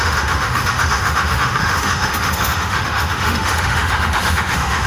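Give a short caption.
Twin outboard motors idling steadily.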